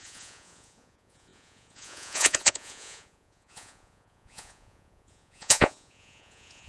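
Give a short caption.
Airsoft gunfire.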